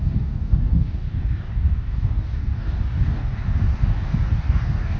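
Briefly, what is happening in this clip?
Wind buffeting the microphone in irregular gusts, a heavy low rumble, over the wash of small waves breaking on a beach.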